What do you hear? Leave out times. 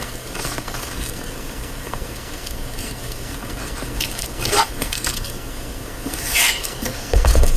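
Camera packaging being handled during an unboxing: plastic wrapping and cardboard rustling and crinkling, with scattered clicks and knocks.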